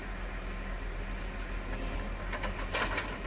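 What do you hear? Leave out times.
JCB tracked excavator's diesel engine running steadily under load while the bucket digs and pulls a tree stump out of the ground, with a few sharp knocks and cracks along the way.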